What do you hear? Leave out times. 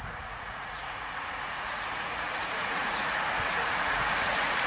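A pack of road-racing bicycles passing close by: a rush of many tyres on asphalt that swells as the riders come near and fades as they go by.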